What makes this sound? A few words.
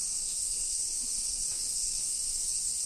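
cicada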